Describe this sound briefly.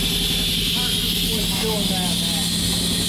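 Ship's engine-room starting air compressor running steadily and loud: a constant low hum under a hiss, with no change in speed or load.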